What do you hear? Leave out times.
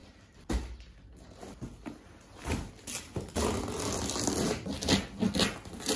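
Taped plastic wrapping on a parcel being handled and torn open.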